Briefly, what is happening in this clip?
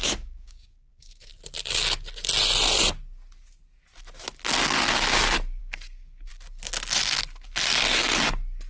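Hook-and-loop (Velcro) dots and strips being peeled off one after another.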